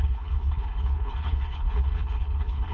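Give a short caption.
ATV engine running steadily under a ride, with heavy low rumble from wind on the microphone.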